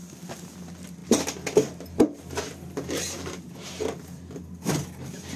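A metal shop door knocking and scraping against packed snow on its threshold as it is pushed, with three sharp knocks in quick succession about a second in and another about four and a half seconds in. The snow in the doorway is keeping the door from closing.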